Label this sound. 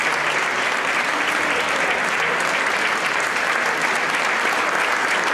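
applause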